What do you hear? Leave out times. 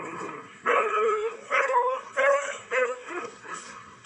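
A German Shepherd Dog vocalizing.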